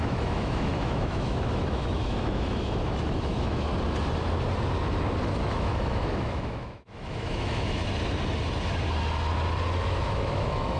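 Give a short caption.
Riding sound of a 2005 Suzuki GSX-R750 on the road: steady rush of wind over the handlebar-mounted microphone with the inline-four engine running underneath.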